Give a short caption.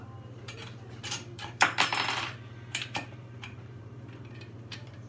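Metal parts and hardware clinking and rattling as a metal stand is handled and assembled.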